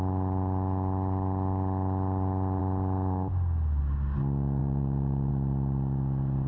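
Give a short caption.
Mazda MX-5 ND four-cylinder engine heard at the tailpipe of a full exhaust system, essentially a Global Cup exhaust with a catalytic converter added, driving through the gears.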